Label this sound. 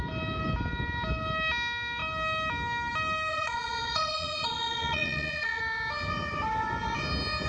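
ambulance siren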